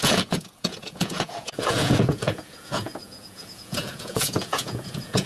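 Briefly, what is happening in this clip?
Workshop handling noise: irregular clicks, clinks and knocks of metal parts as wheels, axles and spring suspension units are fitted to a small metal riding-car frame and the frame is shifted about on the bench, with a few louder knocks now and then.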